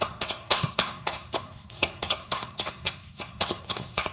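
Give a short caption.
Deck of tarot or oracle cards being shuffled by hand.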